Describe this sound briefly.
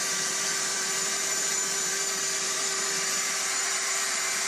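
Shop vac running steadily, a constant rush of air with a high motor whine, as its floor nozzle is pushed over the floor sucking up dryer lint and dust.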